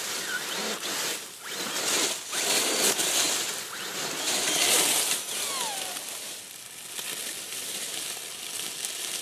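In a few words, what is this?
RC car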